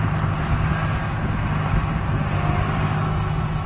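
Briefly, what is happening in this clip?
Large farm tractor's diesel engine running steadily under load as it tows a loaded hydraulic earth scraper, with a constant low hum. It gets a little quieter as the rig drives away.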